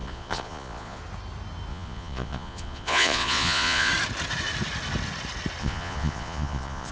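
Traxxas X-Maxx 8S RC monster truck (1600 kV brushless motor, 46-tooth spur gear) launching hard about two and a half seconds in. The motor and drivetrain whine climbs sharply over a burst of tyre noise, then holds a steady high whine as the truck runs at speed.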